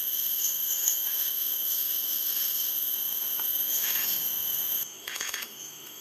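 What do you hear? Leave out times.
Copper-throated sunbirds calling with short, high chips: a female's scattered calls first.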